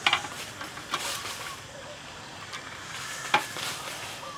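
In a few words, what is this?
shells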